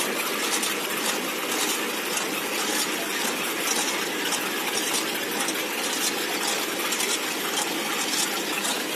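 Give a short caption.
Puffed-rice (muri) making machine running: its rotating drum and sieve give a steady, continuous clatter of tumbling grain with rapid faint ticks.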